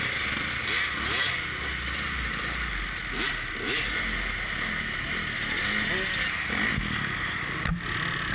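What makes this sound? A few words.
dirt bike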